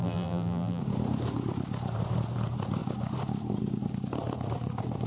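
Motor scooter engine running steadily while driving through floodwater, with water splashing and churning around it.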